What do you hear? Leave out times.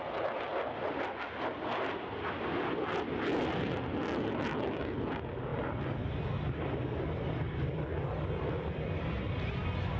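Loud, continuous jet noise from a USAF F-16 Fighting Falcon's single jet engine as the fighter flies past in a display.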